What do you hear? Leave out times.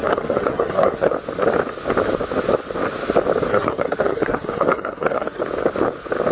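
Strong wind buffeting the microphone in uneven gusts, a dense rushing roar that rises and falls irregularly.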